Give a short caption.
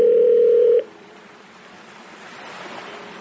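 Telephone ringback tone.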